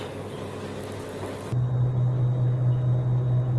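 A baking tray slid out of an oven rack, with a light click at the start and another about one and a half seconds in. At about two seconds in, a steady low hum starts abruptly.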